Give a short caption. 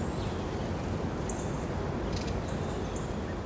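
Wild songbirds chirping outdoors.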